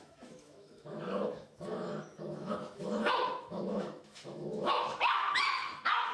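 Eight-week-old puppies fighting over a bone in food-guarding aggression: a string of short, low growls, turning to louder, higher-pitched barks and yelps in the second half.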